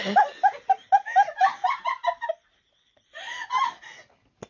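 A person laughing hard in a quick run of short, high ha-ha-ha bursts, breaking off about halfway, then another short laugh and a single click near the end.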